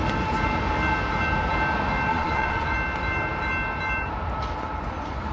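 Railroad grade-crossing warning bell ringing over the low rumble of a loaded coal train moving away. The bell stops about four seconds in, as the crossing clears and the gates begin to rise.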